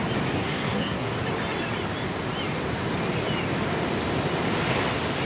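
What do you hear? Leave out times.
Ocean surf washing steadily.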